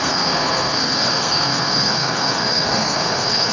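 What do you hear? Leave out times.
Chorus of singing insects: a steady, fast-pulsed high trill.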